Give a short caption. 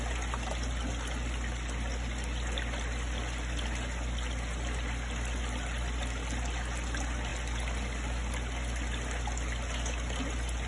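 Steady trickle of water in a koi fry tank, running without a break over a constant low hum.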